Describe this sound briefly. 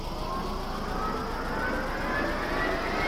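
A slowly rising whine, several pitches climbing together over a low rumble and growing gradually louder.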